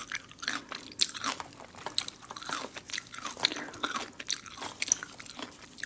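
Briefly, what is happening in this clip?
Close-miked biting and chewing of crispy garlic fried chicken, the battered crust crunching in many sharp cracks.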